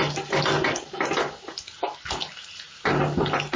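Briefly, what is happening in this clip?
Sliced onions dropped into hot oil in a metal kadai, sizzling and hissing, with small clicks and clatters as the handfuls land in the pan.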